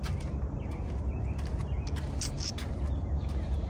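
Outdoor ambience with birds chirping, including two short high chirps a little past the middle, over a steady low rumble.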